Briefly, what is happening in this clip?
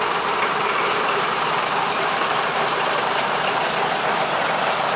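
First-generation British Rail diesel multiple unit's underfloor diesel engines idling steadily at the platform.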